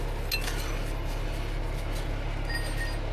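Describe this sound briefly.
Metal clinking of a steel shackle and chain being handled while rigging to a truck axle.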